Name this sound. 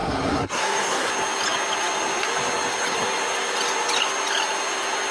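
machine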